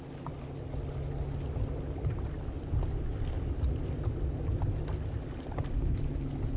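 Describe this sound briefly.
A boat motor running with a steady low hum that grows steadily louder.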